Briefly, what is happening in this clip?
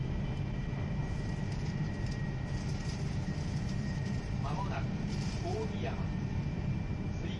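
Steady low rumble of a Tohoku Shinkansen train running at high speed, heard inside the passenger cabin.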